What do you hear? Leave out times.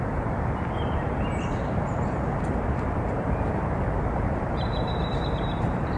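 Steady outdoor background rumble and hiss.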